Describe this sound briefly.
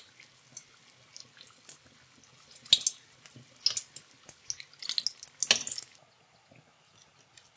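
Curry puffs deep-frying in hot oil in a wok, sizzling with a scatter of crackles and pops and several louder sharp clicks.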